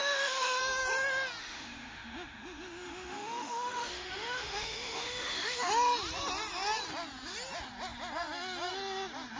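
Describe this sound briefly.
Mugen Seiki MBX8 and XRAY XB808 1/8-scale nitro buggies racing, their small two-stroke glow engines revving up and down all the time as they accelerate and brake. Two or more engines overlap, their pitches rising and falling independently.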